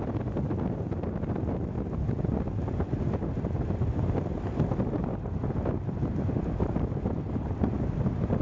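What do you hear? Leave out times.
Steady wind rushing over the microphone of a camera on a car moving at highway speed, mixed with road noise.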